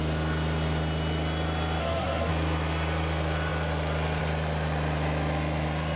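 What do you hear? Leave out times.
Kubota compact diesel tractor running under way.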